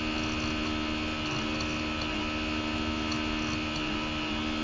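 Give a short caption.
Steady electrical hum with several constant tones over a faint hiss, unchanging throughout.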